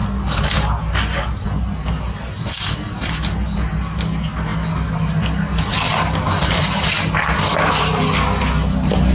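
Dry leaves crackling and rustling in short bursts as macaques shift about on the leaf-covered ground, thickest about six to eight seconds in. A few brief rising chirps sound through it.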